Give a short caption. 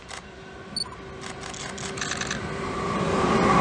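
ÖBB class 1293 (Siemens Vectron) electric locomotive approaching and passing close by on the track.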